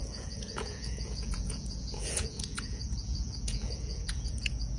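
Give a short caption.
Steady, high-pitched insect chorus, a fast even pulsing trill, with scattered short clicks over it.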